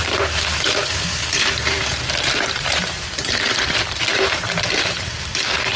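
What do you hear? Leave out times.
Rice field snails in their shells sizzling in a hot aluminium wok.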